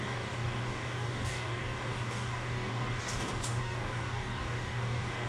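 Steady low fan hum in a kitchen, with a few soft clicks and scrapes of a metal spoon as cooked rice is spooned from a pot into a nonstick pan.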